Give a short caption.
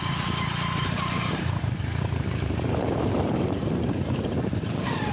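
Small motorcycle engine running steadily while riding.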